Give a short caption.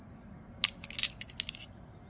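Small metal parts of a folding knife clicking and tapping together as a liner piece is fitted into the handle: a few sharp clicks.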